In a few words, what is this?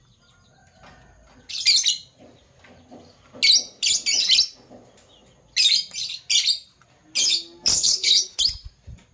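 lovebird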